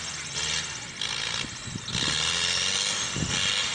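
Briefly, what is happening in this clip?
Off-road 4x4 engine revving repeatedly, its pitch climbing and dropping in surges, with several loud rushes of noise over it.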